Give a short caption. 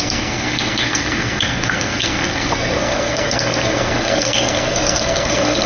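Raw potato wedges frying in a pan of hot oil: light sizzling with scattered small crackles and pops.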